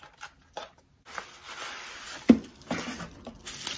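Small cardboard box being handled and opened, with scattered rustling and scraping of its packaging and one sharp knock about halfway through.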